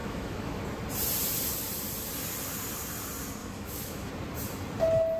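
Interior of an R62A subway car: the car's steady rumble, a hiss of air lasting a couple of seconds from about half a second in, then the door chime's two descending tones near the end, the signal that the doors are closing.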